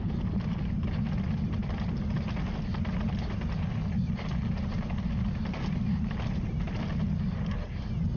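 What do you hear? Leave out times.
Wind buffeting a helmet or bike-mounted camera's microphone while a mountain bike is ridden fast down a dirt trail. The knobby tyres rumble over the ground, and scattered clicks and rattles come from the bike jolting over bumps.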